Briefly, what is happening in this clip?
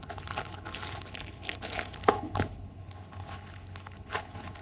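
Plastic bag of flattened green rice flakes crinkling as it is handled and opened, with irregular crackles and a few sharper clicks.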